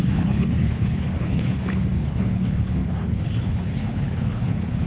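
Steady low rumble of nearby road traffic and vehicle engines, with a few faint ticks.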